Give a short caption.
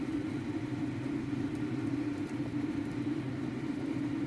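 A steady low mechanical hum that runs on without change.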